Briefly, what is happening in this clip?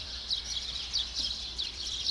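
Outdoor ambience: a dense, continuous chorus of rapid high-pitched chirping, with a faint low hum beneath.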